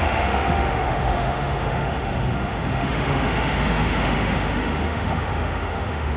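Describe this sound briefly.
Steady outdoor ambient noise with a low rumble.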